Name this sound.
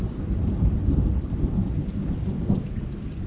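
thunder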